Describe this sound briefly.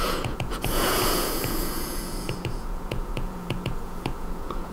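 Stylus tips tapping and clicking on a tablet's glass screen in short, irregular strokes as equations are handwritten.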